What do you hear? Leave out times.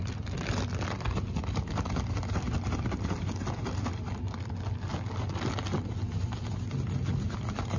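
Clear plastic zip-top bag crinkling and rustling as it is shaken to coat pieces of bluefish in seasoned fish-fry breading.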